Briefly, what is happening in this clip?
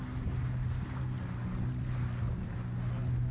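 Engine of a small open tour boat running steadily under way, a constant low hum, with wind buffeting the microphone and water rushing past the hull.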